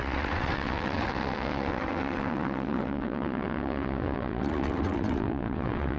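Jet roar from the Frecce Tricolori's formation of Aermacchi MB-339 jet trainers flying past, swelling to its loudest around the middle and easing off. Short bursts of rapid camera shutter clicks sound over it, three times.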